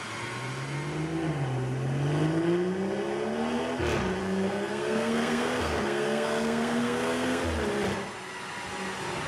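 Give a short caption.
BMW M140i's turbocharged 3.0-litre straight-six is run up under load on a chassis dyno. It revs up in pitch through several gears, each shift a short dip before the next climb, with a few sharp cracks.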